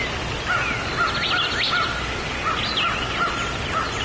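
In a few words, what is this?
wild turkey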